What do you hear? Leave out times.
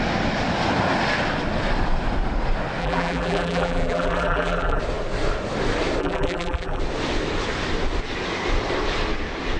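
Jet airliner on landing approach passing close by.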